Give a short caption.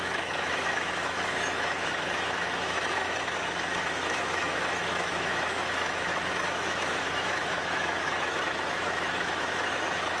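Truck-mounted borewell drilling rig running steadily while it drills, its engine and drilling din loud and even, with a slow, regular low throb; muddy water and rock cuttings gush out of the bore.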